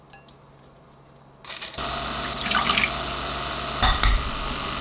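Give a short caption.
Kitchen prep sounds: a knife cutting thick bread on a wooden cutting board with many quick knocks, and clinks of dishes and a glass bowl.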